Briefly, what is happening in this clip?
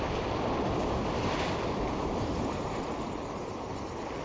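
Sea waves breaking and washing against shoreline rocks in a steady roar of surf, swelling a little louder a couple of times.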